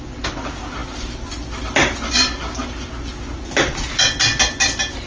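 A paring knife tapping through broccoli stems onto a plastic cutting mat. There is one sharp tap about two seconds in, then a quick run of taps near the end.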